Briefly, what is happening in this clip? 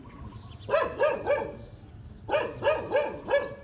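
A dog barking repeatedly in short runs of a few barks with pauses between them.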